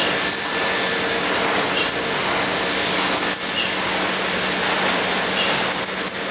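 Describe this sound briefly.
Plastic extrusion line for polymer pencils running: a steady machine noise with a constant low drone and a thin high whine.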